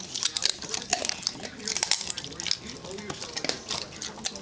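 A starving dog eating hungrily at close range: quick, irregular clicks and crunches of chewing and mouth noises.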